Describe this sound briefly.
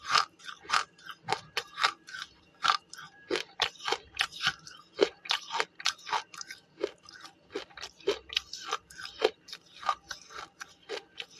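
Slate pencil being crunched and chewed in a person's mouth, close to the microphone.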